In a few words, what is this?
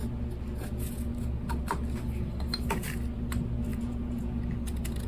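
scribing tool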